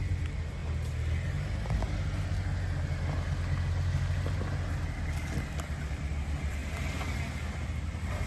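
Vehicle engine running at low revs with a steady low rumble, as for an off-road vehicle crawling slowly over a dirt trail. There is a single sharp click near the end.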